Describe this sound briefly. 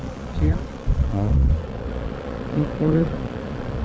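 Honey bees buzzing around an opened hive box: a dense, steady hum, with single bees passing close in short rising and falling buzzes. Now and then there are light knocks from the wooden frames being handled.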